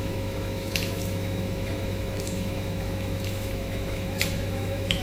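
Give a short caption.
Fingers squeezing and mixing rice with rohu fish curry on a plate: faint wet squishing with a few short sharp clicks, over a steady low hum.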